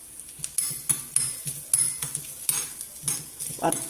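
A metal spoon scrapes and clinks against a small tempering pan at an irregular pace, starting about a second in, while crushed coconut and mustard seeds fry in it.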